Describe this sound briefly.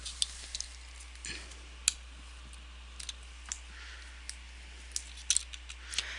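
Plastic clips of a Samsung 700Z3A laptop's screen cover clicking as gloved hands press the cover back into place, with scattered sharp clicks and soft rustling.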